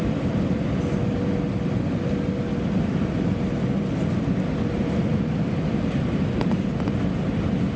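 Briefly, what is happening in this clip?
Airbus A319-111 cabin noise during the descent to land: an even low rumble of engines and airflow past the wing with flaps out, with a thin steady hum above it, heard from a window seat over the wing.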